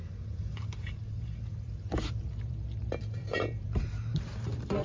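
Hard Christmas items, a ceramic village house and metal tins, knocking and clinking as they are handled and set down in a cardboard box: about half a dozen sharp knocks starting about two seconds in, the loudest near the end, over a steady low hum.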